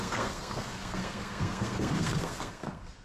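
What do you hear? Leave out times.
Flattened cardboard, boxes and papers being shifted and dropped onto a pile.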